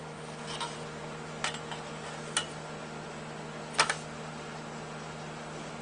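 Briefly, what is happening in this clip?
A few light clicks and taps of a steel rule and pencil being positioned on a guitar-body template.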